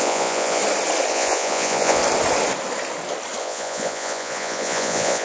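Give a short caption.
Small waves lapping and washing against a rocky shore of flat broken stones, a steady wash of water.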